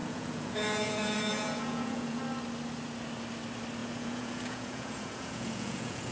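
Cars in a slow convoy driving past at close range, engines running steadily, with a car horn sounding once for under a second about half a second in.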